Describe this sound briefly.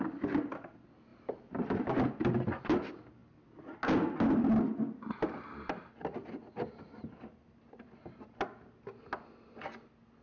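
Hand work on a golf cart: a run of knocks, clunks and sharp clicks with scraping and rubbing as parts are pulled out and handled.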